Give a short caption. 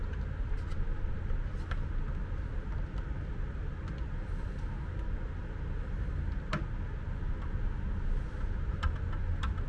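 A screwdriver working screws in a plastic aspirator housing: scattered light clicks and small knocks of metal on plastic, over a steady low rumble.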